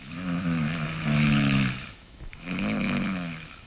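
A man snoring heavily in his sleep: two long, rasping snores, the first longer and louder than the second.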